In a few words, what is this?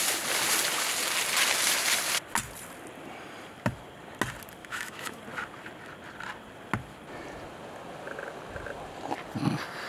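machete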